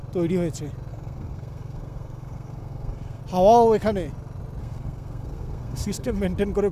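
Motorcycle engine running at a steady cruising pace under the rider, a low even hum, with brief bursts of a man's voice on top, the loudest about three seconds in.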